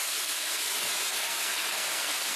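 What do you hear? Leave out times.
Hot oil sizzling hard in a large steel frying pan as a bowlful of labeo bata fish pieces is tipped in to deep-fry: a loud, steady hiss.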